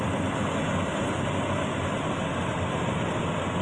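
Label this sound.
combine harvester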